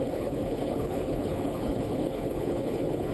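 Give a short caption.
F-16 fighter jet's engine heard from inside the cockpit during the takeoff roll and lift-off: a steady, loud rumble with a faint hum.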